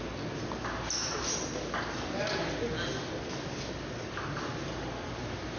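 Table tennis hall between points: two sharp, high clicks about a second in, the second with a brief ring, over a low murmur of spectators' voices.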